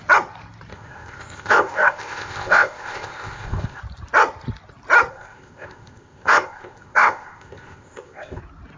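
Dogs barking in short single barks, about ten of them at uneven intervals of roughly one second, worked up by a person climbing onto a pool float.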